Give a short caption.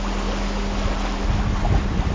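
Wind buffeting the microphone over choppy water slapping and lapping, with a steady low hum underneath.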